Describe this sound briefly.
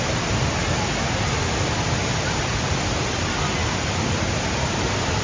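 Steady rush of a very large indoor waterfall, the Rain Vortex, pouring down from the glass dome into its pool, with faint voices of people in the background.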